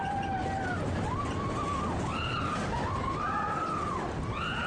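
Mine-train roller coaster running along its track with a constant low rumble, and a series of overlapping squeals that rise and fall in pitch as the wheels grind through the curves.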